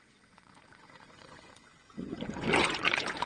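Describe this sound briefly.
Scuba diver's breathing underwater.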